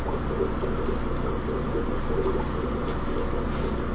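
Steady low background hum with a faint fluttering texture, and a few soft ticks.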